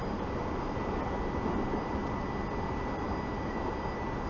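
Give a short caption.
Tobu Tojo Line electric train running at speed, heard from inside the passenger car: a steady rumble with faint steady high tones over it.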